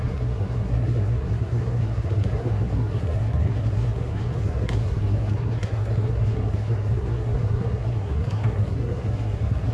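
Steady low hum and hiss of a kitchen, with a few faint clicks as a spoon scrapes fresh cream out of a plastic tub onto gravy in a pan.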